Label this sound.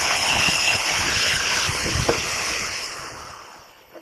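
angle grinder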